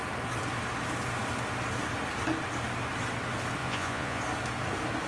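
Steady low hum and hiss from a stovetop pot of cabbage, carrots and potatoes cooking in their own juices without added water, with two faint clicks in the middle.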